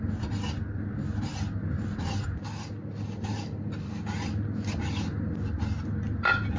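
Chinese cleaver slicing raw pork into shreds on a wooden chopping board: soft, even cutting strokes about twice a second, with one sharper knock of the blade on the board near the end, over a faint steady hum.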